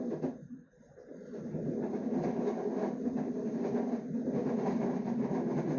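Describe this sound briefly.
Passenger train running along the track, heard from the open rear end of the last carriage.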